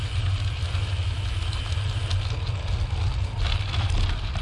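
Wind rumbling and buffeting on the microphone of a moving bicycle, under a fainter steady hiss of riding along the path.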